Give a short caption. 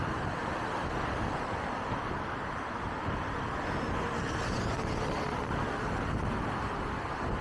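Steady road traffic on a multi-lane road, with cars and a box truck passing one after another.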